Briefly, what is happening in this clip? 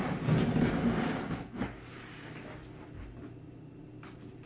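Scissors cutting open the packing tape on a cardboard shipping box.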